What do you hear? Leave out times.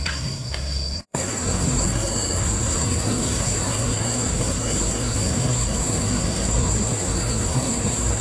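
Steady high-pitched chorus of insects calling over low outdoor background noise.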